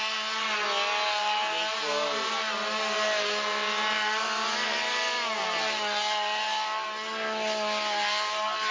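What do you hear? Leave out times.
Several two-stroke chainsaws held aloft and run at full throttle together, making a steady, loud combined drone whose pitches waver and dip now and then as the throttles are worked.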